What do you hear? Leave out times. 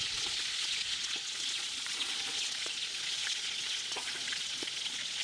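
Pieces of walking catfish deep-frying in hot oil in a steel karahi, a steady sizzle with the metal ladle scraping and knocking against the pan.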